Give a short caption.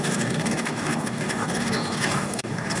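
Chisel paring wood by hand pressure, with soft scrapes and scattered light clicks over a faint steady background noise.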